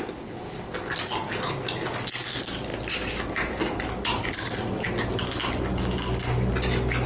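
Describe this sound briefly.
A person eating crispy fried chicken wings: irregular crunching and chewing, with bites of crackly fried skin.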